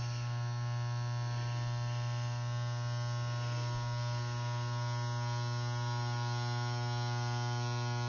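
Spot welder's transformer humming a steady mains buzz while its copper arms pass current through a seized nut to heat it red hot so it can be broken loose.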